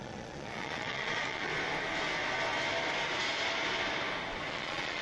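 Wide-width flexographic printing machine running steadily. A louder, even hiss comes in about half a second in and holds, easing near the end.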